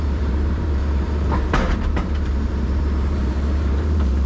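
Hitachi excavator's diesel engine running steadily, heard from inside the cab while the boom and bucket dig, with a couple of sharp knocks about two seconds in.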